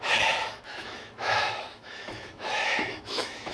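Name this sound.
breathing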